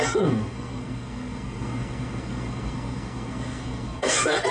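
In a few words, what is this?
cough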